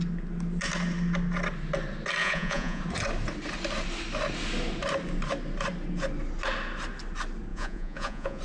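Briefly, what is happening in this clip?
Rolled sheet-metal pipe being handled and clamped into a pipe seaming machine's head: many quick clicks, taps and scrapes of metal on metal.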